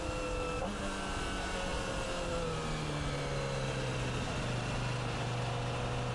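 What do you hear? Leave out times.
Kawasaki ZX-25R's inline-four engine through its stock exhaust, under way.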